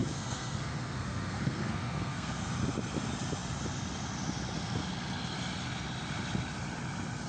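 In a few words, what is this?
boat engine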